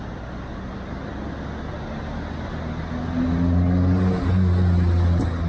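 A motor vehicle engine running with a low hum, getting steadily louder as it comes closer, over the steady wash of surf. It cuts off suddenly just before the end.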